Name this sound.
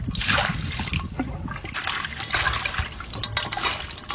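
water splashing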